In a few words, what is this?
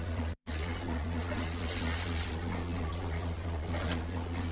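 machinery hum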